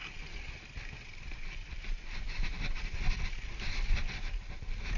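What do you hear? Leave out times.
Mountain bike rolling fast downhill over dirt and gravel: tyres crunching and rumbling, with a steady high whir underneath.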